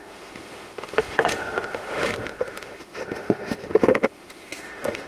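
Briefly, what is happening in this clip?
Plastic gallon water jug being picked up and handled.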